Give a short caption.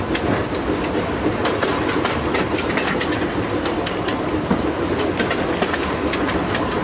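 760 mm narrow-gauge forest-railway steam train running along the track: a steady loud rumble with wheels clicking and clattering over the rail joints, and a hiss of steam.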